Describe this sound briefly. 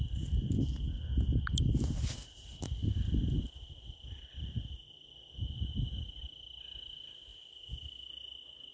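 Insects trilling in one steady, high-pitched, unbroken note.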